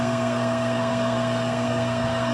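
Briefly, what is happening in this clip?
Hot air rework station running, its blower giving a steady hum.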